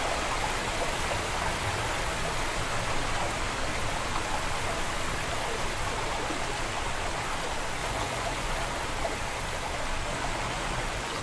Crystal Bridges Museum of American Art, Bentonville, Arkansas, USA - Crystal Bridges Bridge
Ambient and geophone recording from a bridge on the grounds of the Crystal Bridges Museum of American Art. Ambient recording fades out to reveal geophone recording from bridge over a creek that cascades out from under one of the museum buildings.
Arkansas, United States